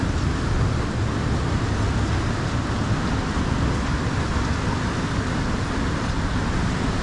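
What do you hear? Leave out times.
Torrential rain pouring down steadily.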